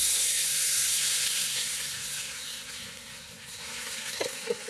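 Food frying in hot oil: a steady sizzle that slowly dies down, with a few sharp clicks near the end.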